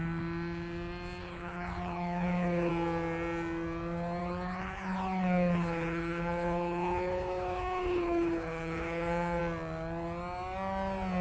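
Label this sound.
model airplane engine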